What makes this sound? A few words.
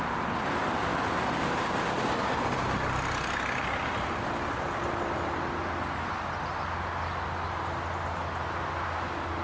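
diesel locomotive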